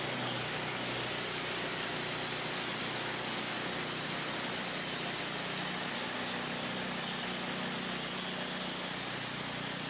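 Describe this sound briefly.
Gas engine of a Harbor Freight portable band saw mill running steadily under load while its band blade saws lengthwise through an old barn beam.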